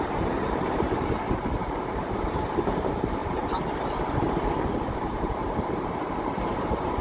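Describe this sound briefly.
Steady road and wind noise from a car driving along a road: a constant low rumble of tyres and engine heard from inside the car.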